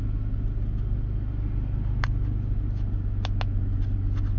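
Car engine idling steadily, heard from inside the cabin as a low hum. From about two seconds in, a series of light clicks from the buttons of a handheld OBD2 scanner being pressed.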